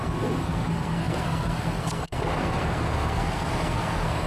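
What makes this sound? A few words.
vehicle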